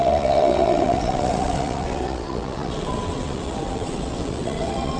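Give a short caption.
Toei Mita Line subway train.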